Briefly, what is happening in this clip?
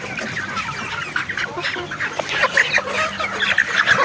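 A flock of Kadaknath chickens clucking continuously, many birds calling over one another at once.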